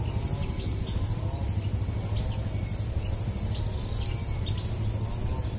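Riverside outdoor ambience: a steady low rumble under a thin, continuous high insect whine, with faint scattered chirps.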